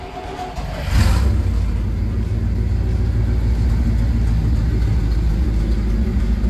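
1975 International dump truck's engine, fed by a newly fitted Holley Sniper throttle-body fuel injection, starting up. It catches about a second in and then runs steadily with a loud low rumble.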